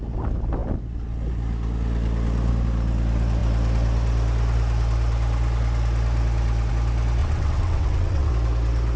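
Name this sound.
truck engine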